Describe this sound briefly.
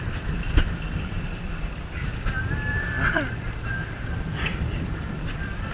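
Steady low rumble of wind and water around a small boat at sea.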